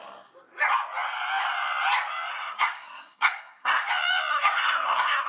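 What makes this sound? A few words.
dog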